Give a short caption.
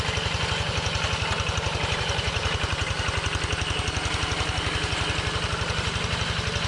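Kubota two-wheel hand tractor's single-cylinder diesel engine running at a steady, even beat under load as it pulls a plough through paddy mud.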